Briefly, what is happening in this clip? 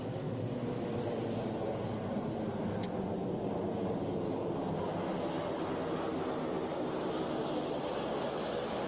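Aircraft engines of a regional airliner passing close by, loud and continuous.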